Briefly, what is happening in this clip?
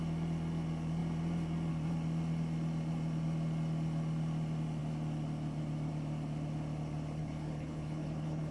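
Suzuki Gixxer SF 250's single-cylinder engine pulling steadily under way, heard from the rider's seat.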